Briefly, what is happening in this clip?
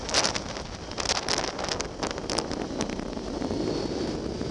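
Wind rushing over the microphone of a camera on a riding motorcycle, a Yamaha XJ6 Diversion, with the bike's engine and road noise running underneath. Louder gusts of buffeting come now and then.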